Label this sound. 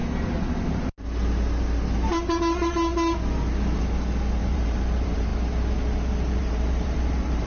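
vehicle horn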